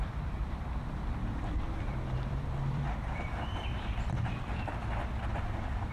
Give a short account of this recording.
soccer area behind the Kalkberg, an artificial hill created out of the waste of a chemical plant. youngsters playing, monday evening. (tech: Olympus LS5, Primo EM172)